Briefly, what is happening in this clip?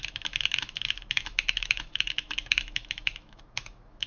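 Continuous fast typing on a Keycult No. 2 TKL mechanical keyboard with lubed Kailh Cream switches, a full aluminium plate and Hammerworks CRP keycaps, with a few brief pauses.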